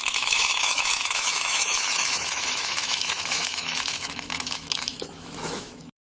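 Dry elbow macaroni poured from a plastic packet onto a ceramic plate: a dense rattle of hard pasta pieces clattering onto the plate and each other. It cuts off suddenly about six seconds in.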